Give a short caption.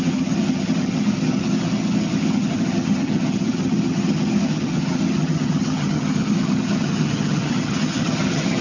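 Race-prepared classic Ford Mustang engine idling steadily.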